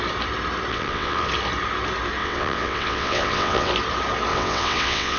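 Kitchen tap running, the water splashing off lathered hair into a stainless steel sink while hands scrub shampoo through it.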